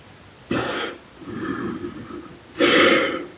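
A woman's faint, breathy exhalations, two short ones about two seconds apart, in time with the repetitions of a lying core exercise.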